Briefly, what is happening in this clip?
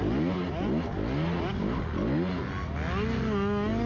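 Motocross dirt bike engine heard on board at race pace, revving up and falling back again and again through corners and straights, with a few brief dips where the throttle closes.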